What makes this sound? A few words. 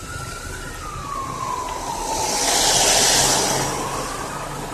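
siren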